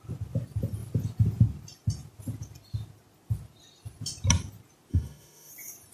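Marker pen writing on a whiteboard: a quick run of soft low knocks as the strokes of the letters hit the board, thinning out to a few separate knocks, one sharper about two-thirds of the way through.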